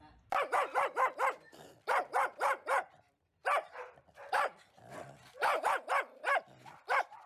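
A small dog barking sharply in quick runs of four or five barks, with single barks in between, from a rescue dog described as a fear biter. The barking stops shortly before the end.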